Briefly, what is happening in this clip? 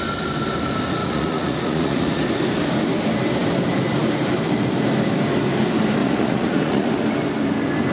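CAF Urbos 3 low-floor tram running on its rails: steady wheel rumble and drive hum, with thin high whines and squeals of the wheels.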